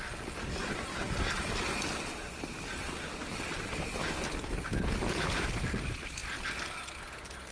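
Mountain bike descending a wet dirt trail: wind rushing over the body-worn camera's microphone, with tyre rumble on the dirt and short knocks and rattles from the bike over bumps. It grows louder a little past halfway.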